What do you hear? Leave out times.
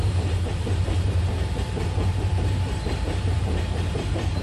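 Heavily loaded goods train rolling past: a steady low rumble of wagons with wheels running on the rails.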